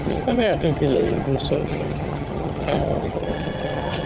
XIX. kerület, Budapest, Magyarország - street vendors
Street vendors outside the underground station selling peppers, radishes and lilies of the valley. (Also a nice example of folk etymology: the man shouting "vitaminpaprika" instead of "pritamine paprika") A tram leaves towards the end.